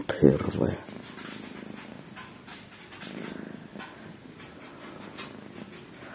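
Domestic cat purring close to the microphone, faint and steady after a few spoken words at the start.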